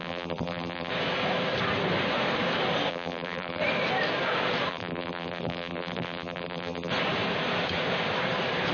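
A heavy cleaver striking through a black pomfret onto a wooden chopping block: a handful of separate sharp knocks, the loudest about five and a half seconds in, over steady market chatter and hum.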